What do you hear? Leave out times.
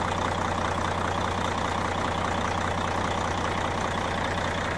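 Heavy diesel engine of a Freightliner semi truck idling steadily, with a constant low hum and a dense clatter over it.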